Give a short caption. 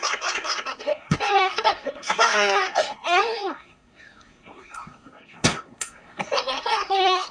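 A baby laughing in repeated high-pitched fits.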